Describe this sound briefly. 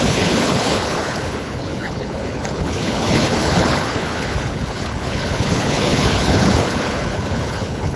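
Small sea waves breaking and washing up the sand at the shoreline.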